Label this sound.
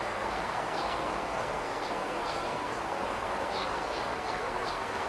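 birds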